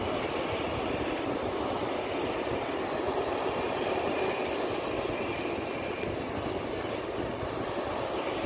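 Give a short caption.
Open freight wagons of a coal train rolling past on the rails, a steady noise of wheels on track.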